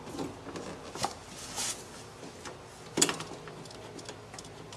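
Scattered light clicks and taps of a brass compression nut on a 1/4-inch copper ice maker line being threaded by hand onto a refrigerator's water inlet valve, with one sharper click about three seconds in.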